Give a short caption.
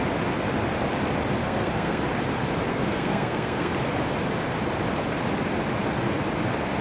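Steady rainfall, an even hiss of rain that does not change.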